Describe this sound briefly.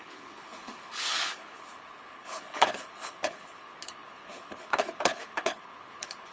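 Scattered light clicks and taps, like a computer mouse and small handling at a desk.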